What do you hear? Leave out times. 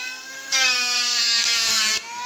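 Electric hand planer shaving a timber beam in repeated passes.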